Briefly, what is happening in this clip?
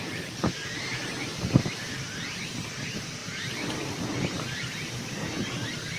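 Outdoor ambience.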